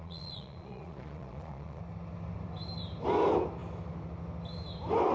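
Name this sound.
crowd shout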